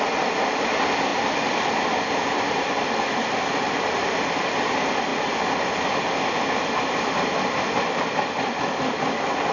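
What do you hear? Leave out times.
Hyundai Rotem-built KTM Class 91 ETS six-car electric multiple unit running through a station at speed.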